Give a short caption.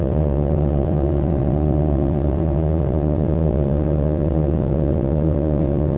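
A Boeing 737-800's CFM56-7B turbofan heard inside the cabin during the climb: a steady, loud engine drone with a deep rumble and several steady tones held in a cluster, the fan's buzzsaw.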